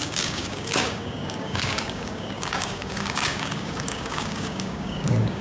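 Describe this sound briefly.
Hands handling a smartphone and its plastic packaging: scattered clicks, taps and crinkling of plastic wrap.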